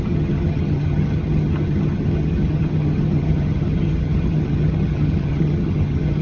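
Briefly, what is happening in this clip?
Boeing 737 cabin during taxi: steady rumble and hum of the jet engines at low power.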